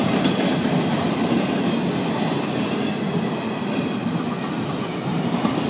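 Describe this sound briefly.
Double-stack intermodal container cars of a Florida East Coast Railway freight train rolling past at speed: a steady rolling noise of steel wheels on the rails, with faint high ringing tones above it.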